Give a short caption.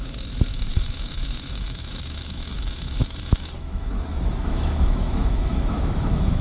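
Arc welding on the exhaust piping under a car on a lift.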